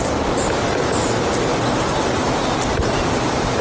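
Steady outdoor background noise with faint, short high chirps in the first second or so and a few small clicks. A single sharp thump comes about three seconds in.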